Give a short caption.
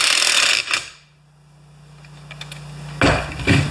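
Socket ratchet clicking in short runs while tightening the flywheel nut on a Homelite XP 1020 chainsaw's crankshaft.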